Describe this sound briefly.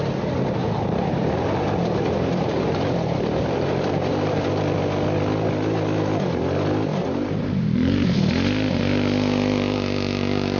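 Tillotson 225 single-cylinder go-kart engine, hard-used and with light headwork, running at high revs through a lap, its pitch rising and falling as the throttle is opened and lifted for corners.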